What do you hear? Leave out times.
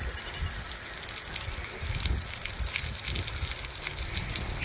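Four brief high-pitched animal calls, spread apart, over the wet sloshing of a pig rooting in a muddy wallow and a steady low rumble.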